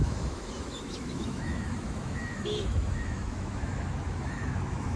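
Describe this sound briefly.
Outdoor street ambience.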